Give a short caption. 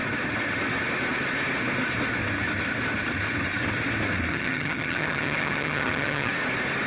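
Small racing engine of a winged dirt-track sprint kart running hard at race speed, heard onboard.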